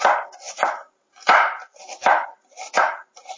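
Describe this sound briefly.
Kitchen knife dicing an onion on a wooden cutting board.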